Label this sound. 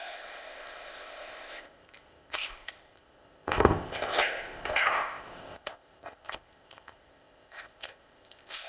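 drill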